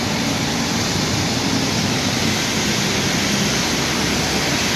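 Steady wash of rain and of car tyres running through floodwater on a flooded road.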